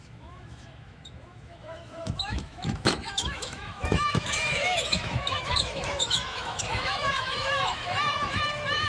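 A basketball thumps on a hardwood court a few times. From about four seconds in, sneakers squeak rapidly and repeatedly on the hardwood amid more ball bounces as play runs up the court.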